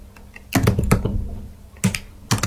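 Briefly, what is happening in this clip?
Typing on a computer keyboard.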